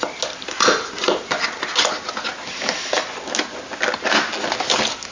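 Cardboard product box being opened by hand: the lid sliding and rubbing on the box, with several sharp taps and clicks of cardboard.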